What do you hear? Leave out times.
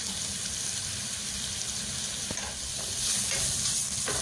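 Onions, curry leaves and dried red chillies sizzling in hot oil in a nonstick pan, stirred with a wooden spatula that scrapes and taps against the pan.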